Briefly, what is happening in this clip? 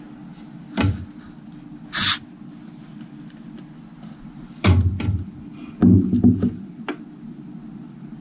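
Handling noises while feeding: a few sharp knocks and taps.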